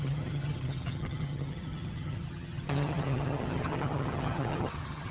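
Traffic noise heard from inside a car: a steady low engine hum while stopped among cars and trucks. About two and a half seconds in it switches abruptly to louder road and wind rush from driving at speed, then drops back to a quieter hum near the end.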